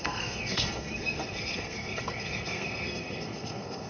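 Two sharp knocks about half a second apart, then faint chirping of small birds over quiet outdoor ambience.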